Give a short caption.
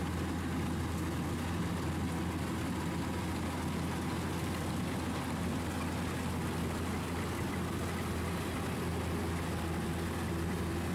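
Kubota rice combine harvester's diesel engine and harvesting machinery running steadily under load as it cuts rice: a constant heavy drone with a wide mechanical rush over it.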